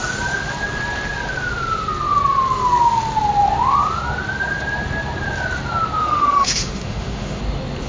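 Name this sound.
griddle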